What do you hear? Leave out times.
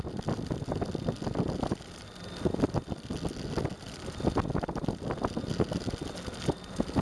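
Eglide electric skateboard rolling at speed: wheels rumbling over pavement under wind buffeting the microphone in uneven gusts, with a faint whine rising and falling.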